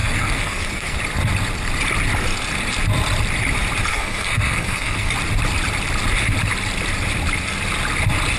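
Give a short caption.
Kayak paddling: water gurgling and lapping against the hull.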